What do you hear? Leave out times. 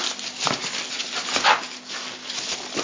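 Packaging being handled and opened: crinkling and rustling with frequent irregular clicks and knocks, over a steady faint hum.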